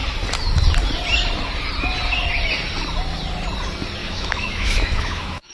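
Birds chirping and calling in the distance, with wind rumbling on the microphone and a few light clicks. The sound cuts out briefly near the end.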